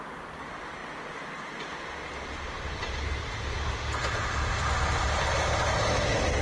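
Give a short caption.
A Kanto Railway diesel railcar passing.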